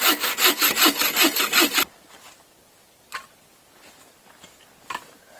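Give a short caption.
Hand saw cutting dry dead wood in quick, even back-and-forth strokes: one run of sawing, a short pause.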